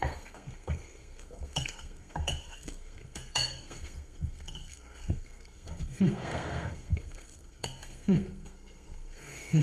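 Metal forks and a knife scraping and clinking against ceramic plates in a stream of sharp clicks, with close-miked chewing of rice and crunchy shoestring potato sticks, loudest about five and a half to six and a half seconds in.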